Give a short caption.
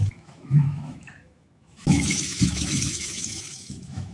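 Liquor poured from a plastic jerrycan into a glass jar of honeycomb, gurgling and splashing as it fills.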